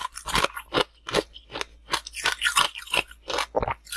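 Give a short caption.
Close-miked crunching of ice with pomegranate seeds frozen in, bitten and chewed.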